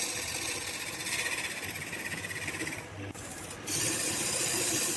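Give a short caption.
Hand-held turning tool cutting a spinning bowl blank on a BURT wood lathe, a continuous rough cutting noise over the lathe's running motor, with a few brief breaks in the cut.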